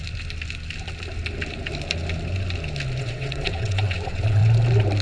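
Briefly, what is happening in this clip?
Underwater sound picked up by a camera held below the surface while snorkeling.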